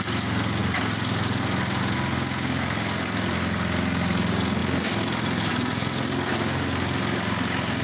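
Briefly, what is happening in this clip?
Lawn mower engine running steadily.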